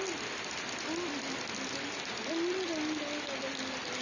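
A faint person's voice in a few drawn-out, gliding tones over a steady hiss of outdoor background noise.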